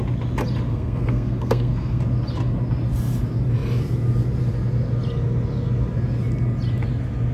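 A steady low hum, with a few light clicks and taps over it.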